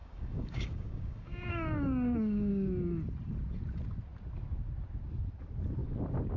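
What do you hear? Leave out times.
Wind buffeting the microphone, a steady low rumble in gusts.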